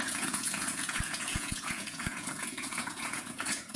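Audience applauding; the clapping dies away near the end.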